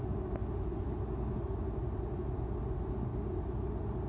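Steady low rumble of road and engine noise inside a car's cabin while driving on a motorway. A single faint click comes about half a second in.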